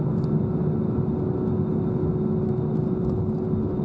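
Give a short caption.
Airbus A320-214's CFM56 engines running at taxi power, heard inside the cabin over the wing as a steady hum with a constant whine on top.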